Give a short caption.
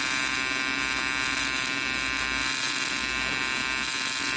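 AC TIG welding arc on aluminum square tube, a steady buzz, with the weld running a little dirty.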